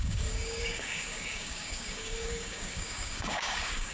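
Insects chirping steadily in the background, with a brief sharp noise about three and a half seconds in.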